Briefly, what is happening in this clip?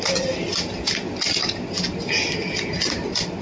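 A tarot deck being shuffled by hand.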